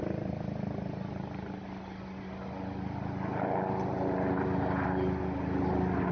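Eurocopter Tiger attack helicopter's rotor and turbine engines running: a rapid, even rotor beat over a steady engine hum, getting louder about three and a half seconds in.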